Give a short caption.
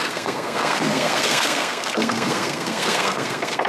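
Sea water splashing and sloshing around a small fishing boat, in uneven surges, with wind on the microphone.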